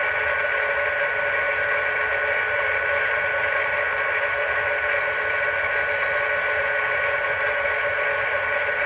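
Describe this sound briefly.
Steady hum made of several held tones that do not change.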